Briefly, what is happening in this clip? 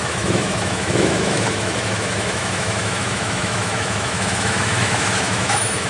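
Kawasaki KVF 750 ATV's V-twin engine running steadily at low revs at the top of the descent.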